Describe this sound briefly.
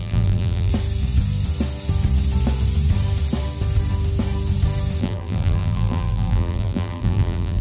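Diced onions sizzling steadily in hot oil in a non-stick frying pan, stirred and pushed around with a plastic spatula.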